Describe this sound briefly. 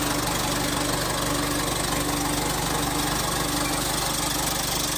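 Cold start of a 1995 John Deere 450G crawler dozer's diesel engine.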